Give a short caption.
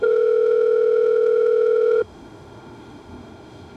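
Telephone ringback tone heard on the caller's end of the line.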